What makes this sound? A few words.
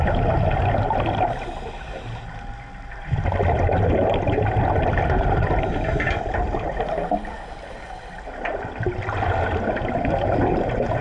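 water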